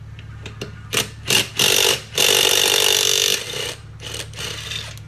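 Power tool run in several short bursts, the longest about a second, with a few light clicks before it, undoing the nuts that hold the go-kart's wheel to its hub.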